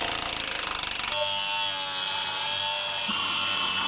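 A cordless impact wrench hammering briefly on a bolt under the vehicle frame, then an angle grinder running steadily with a constant whine as it grinds into a steel frame bracket.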